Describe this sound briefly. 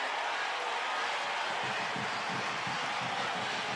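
Large stadium crowd cheering steadily, a reaction to a long completed pass and run that ends in a tackle.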